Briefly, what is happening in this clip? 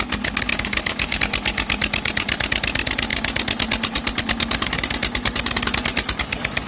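Eicher 241 tractor's single-cylinder diesel engine labouring under full load as it pulls a loaded sand trolley, with a fast, even beat of exhaust pulses.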